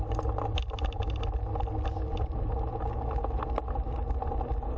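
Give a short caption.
Dog scooter rolling fast over a dirt road: a loud, steady rumble of tyres and wind buffeting the microphone, with a steady hum throughout.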